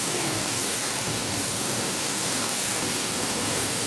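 High-pressure water jet from a pressure-washer wand spraying a building wall, a steady hiss of spray.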